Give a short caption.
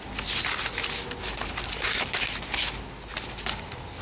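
Paper and card pages of a handmade junk journal being turned by hand: irregular rustling with a few sharper snaps.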